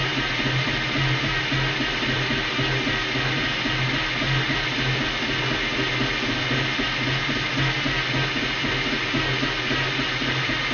Rotating tank turret planetary electric motor
KitchenAid blender motor sound pitched down to resemble a bigger motor used for rotating bigger things. Cut to suit looping in a game.
electric, motor, tank, turret